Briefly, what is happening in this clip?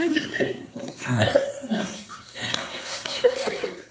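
People laughing and talking inside a cave, in short bursts of voice.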